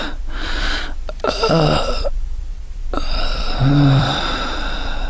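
A man breathing in heavy, ragged gasps and sighs in distress: four breaths, the last a long drawn-out one with a brief groan in it.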